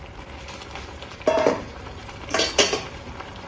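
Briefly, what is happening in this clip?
Water boiling in a stainless steel pot of blanching spinach: a steady bubbling and crackle. A silicone spatula stirs the leaves.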